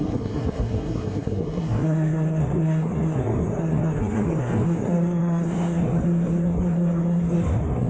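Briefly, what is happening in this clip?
Personal watercraft engine running at speed, a steady drone over rushing water and wind on the microphone.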